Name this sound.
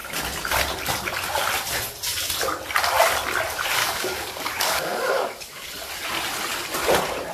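running water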